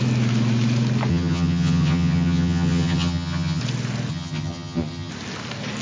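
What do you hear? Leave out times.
Pickup truck engine running steadily while water drips and pours from the boat's hull onto the concrete ramp.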